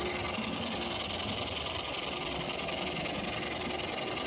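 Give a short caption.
Gauge 1 electric model tram engine running along the track under power: a steady mechanical running noise of its motor and wheels on the rails.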